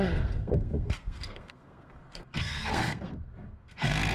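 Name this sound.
power tool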